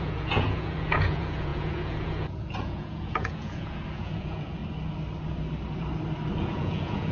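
Concrete mixer truck's diesel engine running with a steady low hum. A few short knocks come in the first second and a half.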